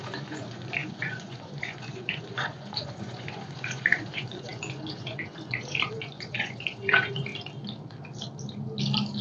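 Hot oil sizzling with irregular crackles and pops around masala-coated fish pieces deep-frying in a kadai.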